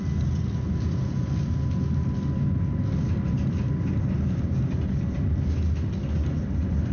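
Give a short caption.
Tatra T3 tram (MTTE modernisation) heard from inside the passenger cabin while running along the track: a steady low rumble with many short knocks and clicks throughout, and a faint steady high whine that comes and goes.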